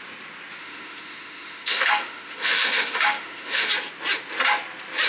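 Starter motor cranking the Renault Clio 1's 1.2-litre Energy engine, which has been run without oil or coolant and is seized or nearly so. From about one and a half seconds in it turns over in short, uneven grinding bursts, about two a second.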